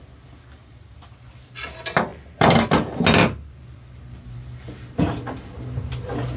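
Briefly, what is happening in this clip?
Metal clanks and knocks of a steel adjustable wrench being picked up and handled at a band saw's metal table.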